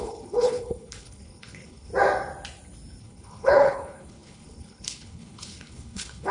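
A dog barking in single barks spaced about one and a half seconds apart, three of them, with another bout starting near the end.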